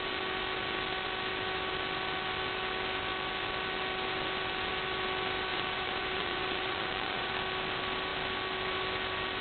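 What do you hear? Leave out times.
Steady hiss with a faint hum of several steady tones: electrical noise on the recorded audio channel of an FPV video link, unchanged whether the drone is moving or sitting on the ground.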